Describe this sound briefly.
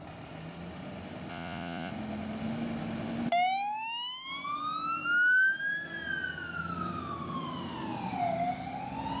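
Scania fire engine's diesel engine pulling away.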